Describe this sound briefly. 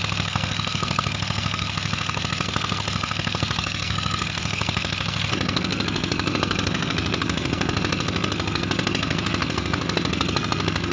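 Petter 23 hp diesel engine running steadily under load, belt-driving a water pump, with a fast even exhaust beat.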